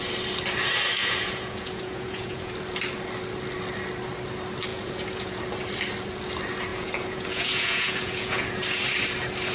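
Close-miked chewing of a mouthful of fried fast food: wet mouth clicks and smacking, with louder chewing bursts about half a second in and several times near the end, over a steady faint hum.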